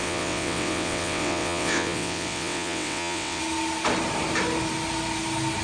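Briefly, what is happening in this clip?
Steady machinery hum with a constant low tone.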